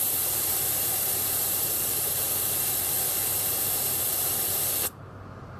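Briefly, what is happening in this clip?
Air hissing steadily out of a tire through the bleeder valve of a Viair tire inflator's dial-gauge chuck, letting the pressure down from just above 40 psi.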